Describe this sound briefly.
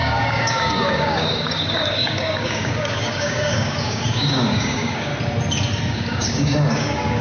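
Basketball game in a gym: a basketball bouncing on the hardwood court, sneakers squeaking, and players, coaches and spectators calling out, all echoing in the large hall.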